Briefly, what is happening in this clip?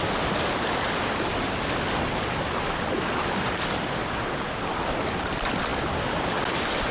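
Steady rush of shallow surf washing around the wader.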